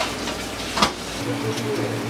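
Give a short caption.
Restaurant kitchen clatter: dishes and utensils clink now and then over a steady hiss.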